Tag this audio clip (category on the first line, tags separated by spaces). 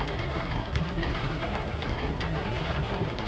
Soundscapes > Indoors
ambience inside rain room roomtone weather